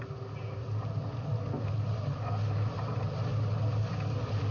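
A sailing catamaran under way: a steady rush of wind on the microphone and water running past the hulls, with a deep rumble.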